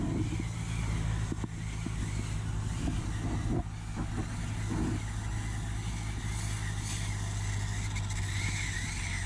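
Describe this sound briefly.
Farm tractor engine running steadily while towing a round-bale wrapper.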